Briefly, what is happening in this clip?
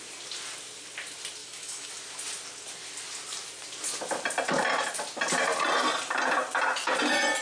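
Rival microwave oven: a keypad beep.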